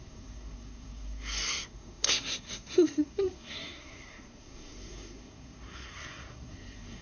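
A breathy intake, then a sharp explosive nasal burst like a sneeze or snort, followed by a few short squeaky grunts and softer breathy puffs.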